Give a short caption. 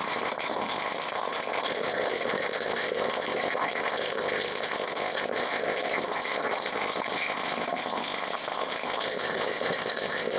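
Coffee poured in a thin, steady stream into a porcelain cup, a continuous splashing trickle that keeps on evenly without a break.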